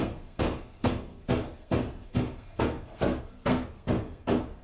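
Steady rhythmic knocking, a little over two sharp hits a second, each with a short ringing tail.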